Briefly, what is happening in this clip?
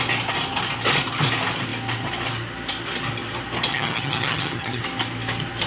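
Komatsu PC75UU mini excavator's diesel engine running steadily while it digs, with frequent short clanks and knocks from the bucket and arm working the soil.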